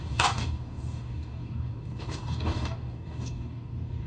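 Small plastic cosmetic packaging being handled by hand: one sharp click about half a second in, then a few faint rustles and light taps, over a low steady room hum.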